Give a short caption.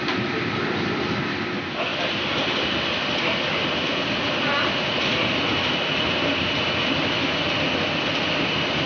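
Walt Disney World Mark VI monorail train running, heard from inside the car: steady rolling noise under a held whine.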